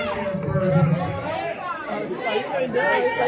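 Many people talking and calling out over one another in a large, echoing room.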